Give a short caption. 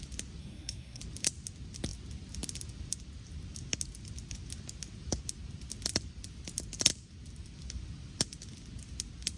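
Log campfire crackling: irregular sharp snaps over a low steady rumble.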